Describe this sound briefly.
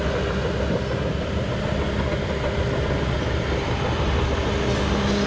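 CAT D3 Next Gen dozer's engine running as it pushes dirt.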